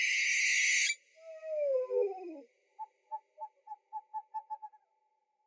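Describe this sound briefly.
Owl calls.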